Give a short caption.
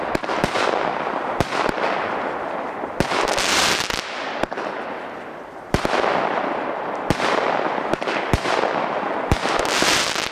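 GBV Weco 'Nuclear' firework cake firing a long series of shots, sharp bangs over a continuous hiss.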